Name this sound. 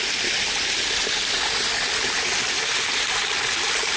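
stream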